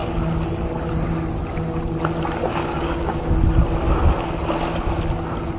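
Steady drone of a motorboat engine across the water, with wind buffeting the microphone briefly about three and a half seconds in.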